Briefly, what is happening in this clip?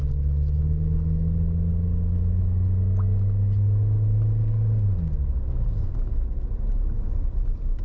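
Suzuki Jimny JB74's 1.5-litre four-cylinder with an aftermarket Greddy exhaust, heard from inside the cabin while driving: a low drone that rises slowly in pitch as the car picks up speed.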